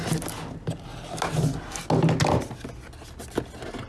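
Cardboard box being handled and opened by hand: scraping and rustling of the packaging with several sharp knocks, the loudest right at the end.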